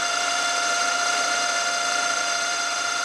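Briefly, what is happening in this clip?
Milling machine spindle running with a carbide end mill cutting aluminium.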